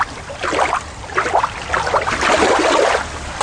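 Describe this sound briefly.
Shallow river water splashing and trickling in short irregular bursts, the sound of toys being moved through the water.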